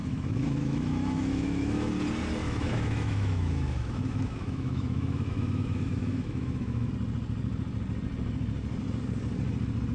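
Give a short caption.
CFMOTO 450MT parallel-twin engine running under way, its pitch repeatedly rising and falling as the bike accelerates and backs off.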